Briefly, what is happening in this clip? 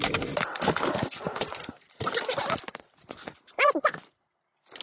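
Clattering, scraping and rustling as a long grabber pole is jabbed and dragged among shoes and clutter under a wooden dresser.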